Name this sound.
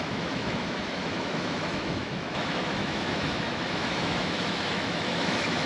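ocean waves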